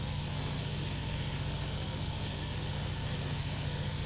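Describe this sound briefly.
Steady low mechanical hum of a motor running at an even idle, with a fast regular pulse.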